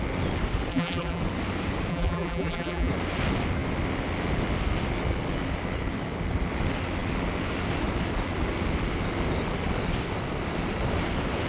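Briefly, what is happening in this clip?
Paramotor engine and propeller running steadily in flight, a constant drone under heavy wind rush on the microphone.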